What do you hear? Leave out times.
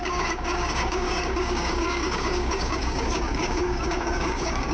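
Komatsu hydraulic excavator's diesel engine running steadily while the machine travels on its steel crawler tracks.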